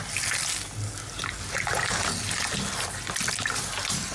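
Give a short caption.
Stew being stirred in a cast iron Dutch oven: vegetables and liquid sloshing in short, scattered strokes, with light scrapes of the utensil against the pot, over a low steady hum.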